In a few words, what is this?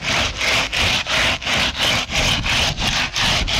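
tamping board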